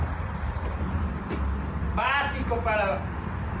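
A short burst of a voice about halfway through, over a steady low room hum.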